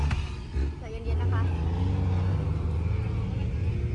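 Taxi engine and road noise heard from inside the cabin: a low, steady drone that grows louder about a second in.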